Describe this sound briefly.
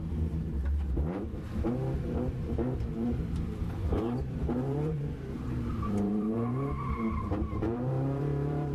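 Race car engine heard from inside the cabin, revving hard and dropping back again and again as it is driven round a tight course, with tyres skidding.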